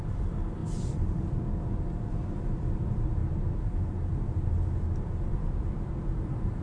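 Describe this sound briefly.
Inside the cabin of a 2021 Mazda CX-5 driving on a road.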